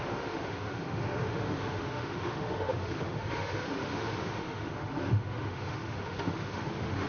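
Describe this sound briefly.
Sailing trimaran at speed in rough seas: a steady rush of water past the hulls and wind, with a few sharp knocks or slaps of water against the hull and window.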